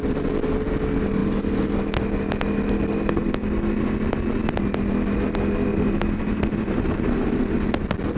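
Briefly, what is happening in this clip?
Ducati Panigale V4 superbike with a Termignoni exhaust, heard from the rider's seat: its V4 engine runs steadily while cruising.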